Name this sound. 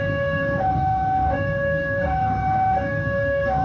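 level crossing alarm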